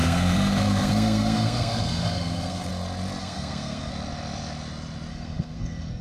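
Two Hero Honda commuter motorcycles accelerating away together. Their engines are loud at first and fade steadily as the bikes ride off into the distance.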